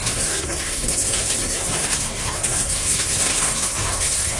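Dry cement powder crumbling and sifting through fingers into a bucket: a steady fine hiss of falling grains and dust, with tiny crackles.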